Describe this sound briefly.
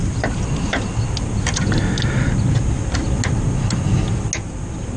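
Scattered sharp plastic clicks and taps as hands work a halogen headlight bulb and its wiring connector loose from the back of the headlight housing, over a low rumble.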